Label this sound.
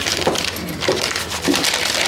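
paper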